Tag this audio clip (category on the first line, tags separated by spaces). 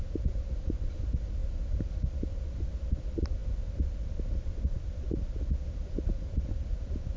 Sound effects > Human sounds and actions
anatomy beat blood body heart heart-beat heartbeat horror medical pulse pumping stethoscope thump